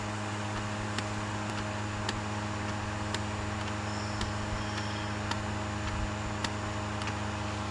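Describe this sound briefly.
Steady machine hum at one constant pitch.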